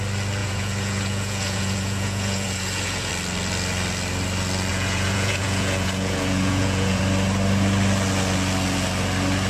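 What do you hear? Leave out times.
Remote-control tracked slope mower's 23 hp 764 cc two-cylinder gasoline engine running steadily under load while the mower cuts through tall, dense reeds, its pitch holding nearly constant.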